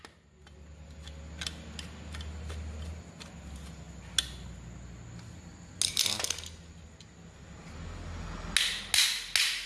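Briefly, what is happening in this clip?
Sharp knocks on the metal parts of a handheld wood router being worked on.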